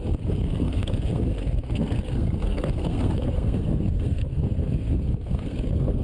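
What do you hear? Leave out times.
Continuous wind buffeting on an action camera's microphone during a fast mountain-bike descent, mixed with tyre noise on loose dirt and gravel and frequent small knocks and clatter from the bike over the rough trail.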